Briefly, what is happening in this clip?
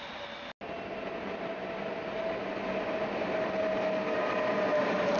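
SBB passenger coaches rolling past at speed: a steady rumble and clatter of wheels on the rails.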